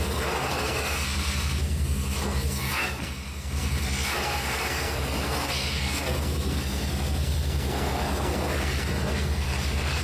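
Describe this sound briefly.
Industrial vacuum hose sucking up spent sandblasting grit: a steady rushing hiss over a low machine hum that surges and dips as the nozzle is worked across the floor.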